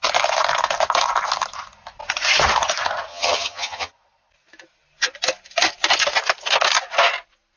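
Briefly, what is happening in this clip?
Plastic bottles packed with water beads crunching and cracking under a car tyre, in a run of short bursts of crackling that start and stop abruptly, with brief silences between them.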